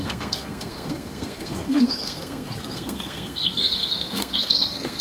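Small birds chirping in short, high twittering phrases, briefly about one and a half seconds in and then more steadily through the second half, faint against a quiet background.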